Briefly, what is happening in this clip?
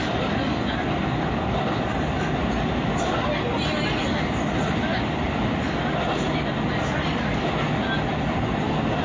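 Diesel railcar running along the JR Takayama Main Line, heard from inside the car near the front: a steady engine hum and running noise, with wheels clicking over the rail joints now and then.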